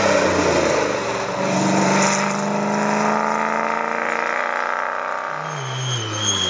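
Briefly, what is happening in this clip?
Rally cars' engines revving hard and running at high revs as they speed along a dirt stage, with the pitch climbing and dropping several times.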